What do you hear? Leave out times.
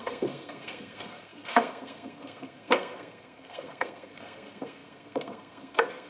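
Scattered light clicks and knocks of hand tools and metal parts being handled during work on a rusted go-kart axle.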